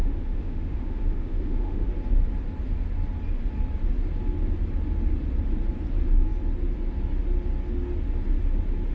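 Steady low rumble inside the cabin of a Boeing 787-8 airliner taxiing on the ground after landing, with a faint steady hum above it.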